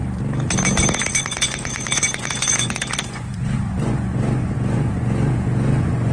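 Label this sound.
hydraulic breaker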